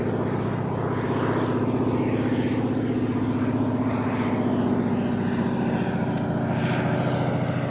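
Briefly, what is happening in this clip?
De Havilland Canada DHC-2 Beaver's nine-cylinder Pratt & Whitney R-985 Wasp Junior radial engine and propeller in a slow, low flypast.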